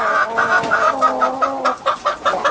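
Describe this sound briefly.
Brahma hens clucking and calling as a flock, with short repeated calls throughout.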